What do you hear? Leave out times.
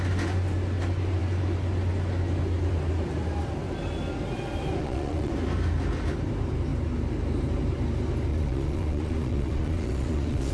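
Rear-mounted Scania OC09 five-cylinder inline engine of a city bus heard from inside the cabin while the bus drives.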